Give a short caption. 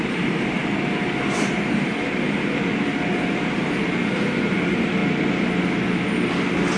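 Automatic car wash tunnel running: a steady rush of high-pressure water spray and machinery noise, with a few brief hisses.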